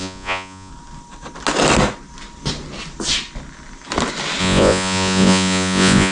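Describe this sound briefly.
Utility knife blade slicing through the packing tape on a cardboard box, with handling knocks on the box.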